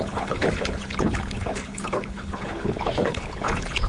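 Small waves lapping and slapping against the hull of an aluminium boat in irregular knocks, with a faint steady hum that stops about three seconds in.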